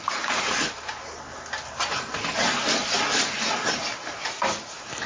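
Wooden spoon stirring and scraping thick cream sauce in a nonstick frying pan, a faint run of soft strokes. A couple of light clicks come early and a sharper knock near the end.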